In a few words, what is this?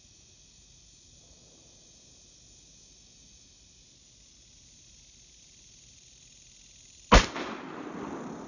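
revolver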